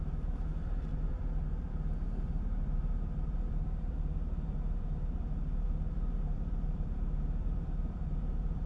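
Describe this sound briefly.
Jaguar X-Type's 3.0-litre V6 engine idling steadily at about 730 rpm, heard from inside the cabin.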